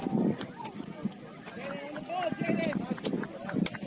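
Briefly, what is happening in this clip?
Indistinct talking of several people at once, with no clear words, and scattered sharp clicks through it.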